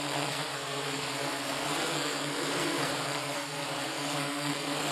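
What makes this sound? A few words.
multirotor drone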